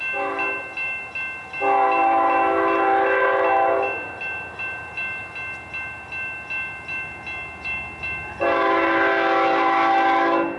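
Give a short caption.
Diesel freight locomotive's multi-chime air horn blowing as the train approaches.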